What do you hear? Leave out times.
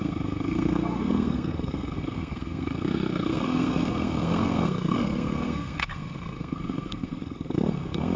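Yamaha dirt bike engine ridden on a trail, revving up and falling back again and again as the throttle is worked.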